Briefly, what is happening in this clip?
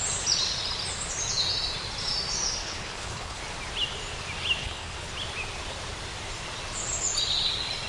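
Outdoor nature ambience.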